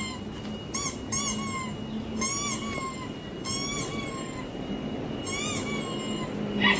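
Squeaky-toy squeaks played from a recording through a laptop speaker. Short squeaks rise then fall in pitch, mostly in pairs, about every second and a half, over a faint steady high tone. Near the end comes a brief, rougher, noisier sound.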